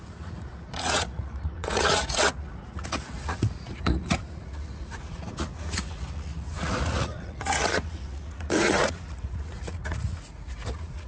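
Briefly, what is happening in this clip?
Steel brick trowel scraping and spreading mortar along the top of a brick wall, in a string of short scrapes at irregular intervals, as bricks are bedded into the mortar.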